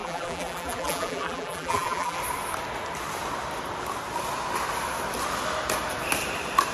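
Pickleball paddles striking a hard plastic ball in a doubles rally: sharp pops, one about half a second in and three in quick succession about half a second apart near the end, as the players volley at the net. Steady echoing din of a large indoor hall under them.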